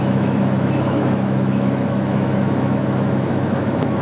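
Steady drone of a light aircraft's piston engine and propeller in cruise, heard inside the cabin: an even low hum over a wash of engine and air noise, unchanging throughout.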